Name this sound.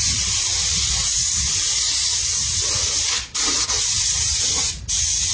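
air blow gun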